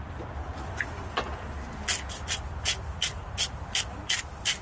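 One sharp knock right at the start, then a hand-twisted salt and pepper grinder clicking as its mechanism is turned: a couple of clicks, then from about two seconds in a steady run of about four clicks a second.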